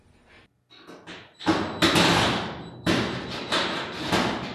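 Cordless drill working at a hand-formed metal body panel in about five short, loud bursts, each starting suddenly, beginning a second or so in.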